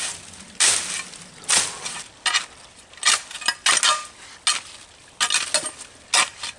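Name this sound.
brambles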